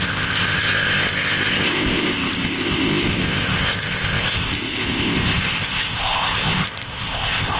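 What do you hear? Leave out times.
Enduro motorcycle engines revving and running at speed, under heavy wind rush on the camera microphone. The engine note rises and falls in several spells.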